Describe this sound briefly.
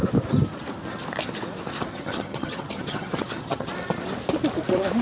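Footsteps on a paved park path, an irregular run of short knocks.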